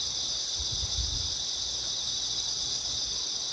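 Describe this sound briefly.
A steady, unbroken high-pitched chorus of many insects at dusk, with a faint low rumble underneath.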